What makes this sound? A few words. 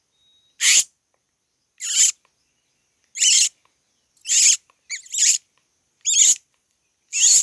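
animal call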